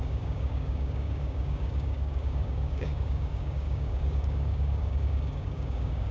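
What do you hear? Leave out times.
Heavy truck diesel engine idling.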